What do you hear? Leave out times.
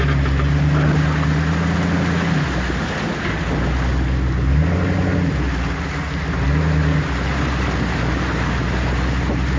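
Off-road vehicle's engine revving up and easing off several times as it drives over rough sandy trail and through shallow water, with constant tyre and wind noise.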